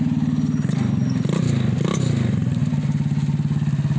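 Carter Talon 150 buggy's small single-cylinder engine running steadily, with a brief rise and fall in pitch about a second in and a couple of knocks around the middle.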